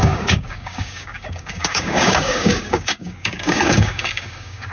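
Wooden cabinet drawers on metal slides being pulled open and pushed shut, with about half a dozen sharp knocks and clicks as they run along their slides and hit their stops.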